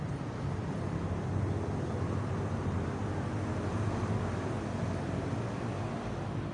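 Steady low outdoor rumble with no distinct events.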